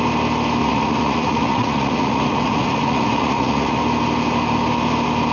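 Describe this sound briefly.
Steady mechanical hum with a few constant tones, from a motor or engine running evenly without change.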